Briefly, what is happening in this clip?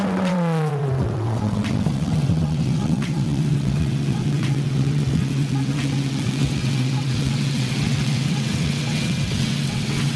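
Dodge Viper 8.3-litre V10 swapped into a Ford Sierra being revved: a few sharp blips up and down.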